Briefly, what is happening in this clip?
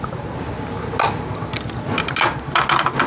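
Teeth biting into a hollow piece of grey baked clay.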